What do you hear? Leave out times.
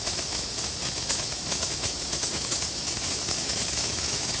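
Senko hanabi (Japanese incense sparkler) burning.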